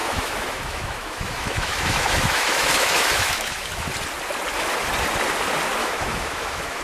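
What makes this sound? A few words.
sea waves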